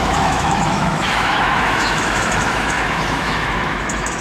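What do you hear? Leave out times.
Steady low mechanical hum over a rumbling background noise, with small birds chirping repeatedly throughout.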